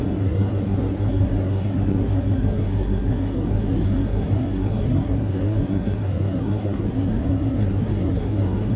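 A steady low mechanical hum with an even background drone.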